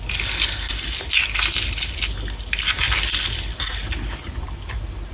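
A lemon half squeezed by hand, giving a few faint clicks and crackles.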